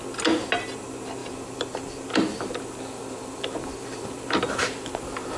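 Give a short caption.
Irregular sharp metal clinks and knocks from steel tooling being handled on a milling machine table: a steel straight edge and machine vises being set up, and a vise handle picked up. A faint steady hum runs underneath.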